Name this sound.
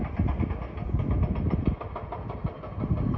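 engine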